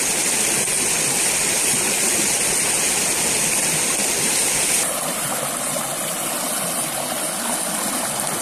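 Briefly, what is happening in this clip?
Shallow rocky stream rushing over stones in a steady wash of water.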